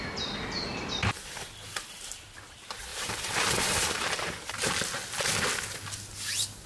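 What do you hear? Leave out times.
Nylon walls of a pop-up privacy tent swishing and rustling in several strokes as they are pulled and straightened. Before that, two sharp knocks.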